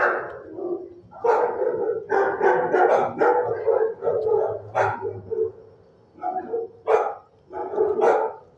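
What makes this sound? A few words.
dog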